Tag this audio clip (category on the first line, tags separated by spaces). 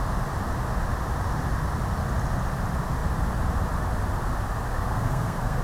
Soundscapes > Nature
alice-holt-forest meadow natural-soundscape nature phenological-recording raspberry-pi soundscape